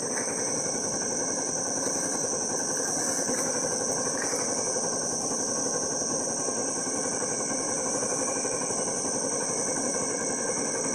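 A steady, high-pitched chorus of night insects, continuous and unchanging, with a fainter lower-pitched steady call beneath it.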